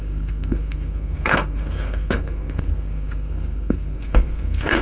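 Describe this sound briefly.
A scalpel blade scraping screen-printed numbers off a panel meter's painted metal scale plate.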